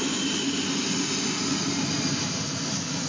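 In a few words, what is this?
model jet turbine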